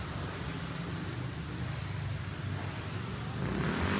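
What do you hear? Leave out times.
Racing engines running on a race track, swelling louder and fading again several times as cars pass close by.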